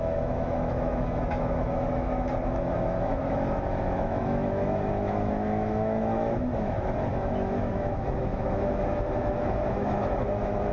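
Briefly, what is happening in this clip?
Toyota 86 race car's 2.0-litre flat-four engine heard from inside the cabin at racing speed, its note falling as the driver lifts.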